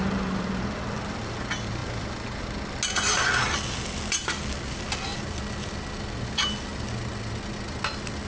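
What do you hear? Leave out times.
Egg batter sizzling on a flat-top griddle.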